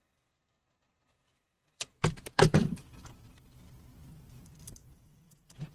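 Silence for about two seconds, then a quick cluster of sharp clicks and knocks from a thin steel pry tool and hands working the adhesive-held plastic bezel off an MSI GS66 Stealth laptop screen. After that comes a faint low steady hum with a few light ticks.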